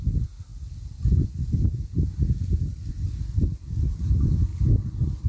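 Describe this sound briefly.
Wind buffeting the phone's microphone: a low, uneven rumble that rises and falls in gusts.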